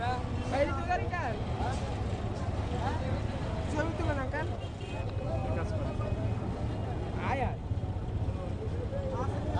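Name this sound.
vehicle horn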